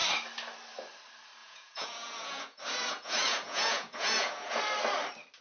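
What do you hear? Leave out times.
Cordless drill running briefly with a steady hum as it drives a screw into a pine shelf batten.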